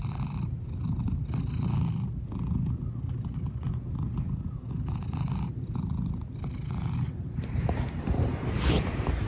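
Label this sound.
cat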